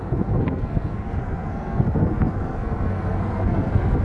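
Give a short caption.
A car driving along a road: steady low road and engine noise, with wind buffeting the microphone in gusts.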